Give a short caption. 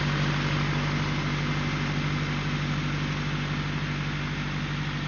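John Deere tractor's diesel engine pulling a Krone stubble plough through the field.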